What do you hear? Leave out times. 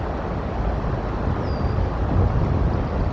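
Wind gusting over an outdoor microphone.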